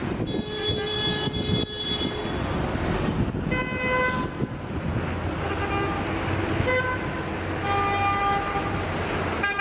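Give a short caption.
Road traffic running steadily, with vehicle horns sounding in short toots many times.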